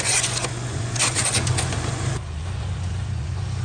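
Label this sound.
ice scraper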